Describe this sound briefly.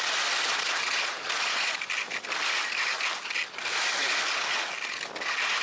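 Alpine skis scraping and hissing over packed snow on a downhill run.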